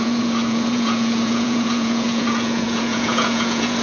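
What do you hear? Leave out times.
Late-1960s Sears Coldspot 18,600 BTU window air conditioner running, heard from the condenser side: a steady hum over the whoosh of its fan, set on low.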